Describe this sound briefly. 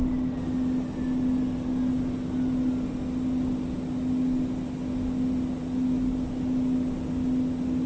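Cabin of a Siemens S200 light rail car in motion: a steady low hum throughout.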